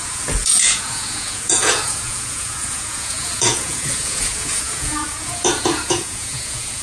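Wooden spoon stirring and scraping an egg-and-asparagus tortilla mixture in a small frying pan over faint sizzling. It gives short scrapes and knocks, about one a second at first, then a quick run of three about five and a half seconds in.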